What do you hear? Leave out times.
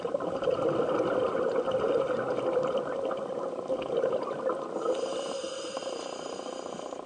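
Scuba diver breathing through a regulator underwater, muffled through the camera's underwater housing: three short hisses of inhaling, with longer gurgling surges of exhaled bubbles between them.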